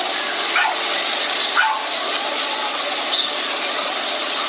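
Steady rushing noise, with a few brief sharp sounds about a half and one and a half seconds in.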